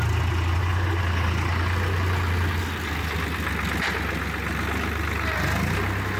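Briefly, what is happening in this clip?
Eicher 5660 tractor's diesel engine running as it pulls a loaded trolley over rough ground, its level rising and easing with the load. Scattered knocks are heard over the engine.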